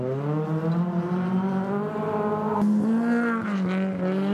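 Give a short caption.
Autocross race car engines revving hard through the gears, their pitch climbing and dropping again and again at each gear change and lift for the bends.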